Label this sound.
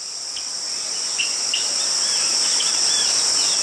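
birds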